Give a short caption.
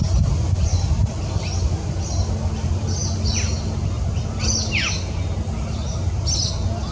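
Small birds calling in the background: a scattering of short chirps, several sliding down in pitch, over a steady low rumble.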